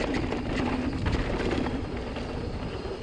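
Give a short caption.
Mountain bike descending fast over loose, rocky dirt: tyres crunching and rolling on gravel, with frequent rattles and knocks from the bike over rocks and roots, under wind rushing over the camera microphone.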